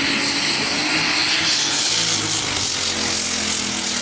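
Modified tractor-pulling tractor's engine running loudly at the start line, a steady low drone with a thin high whine above it; from about two seconds in, the sound takes on a fast flutter.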